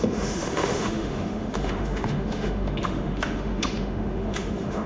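Close-up eating sounds: wet chewing and smacking of lobster meat, with scattered sharp clicks and crackles as the shell is handled.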